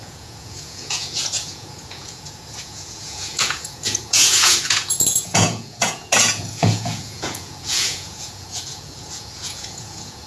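Kitchen utensils being handled on a plate: a run of light clicks, rustling and clatter in the middle, with a couple of dull knocks, then quiet scraping.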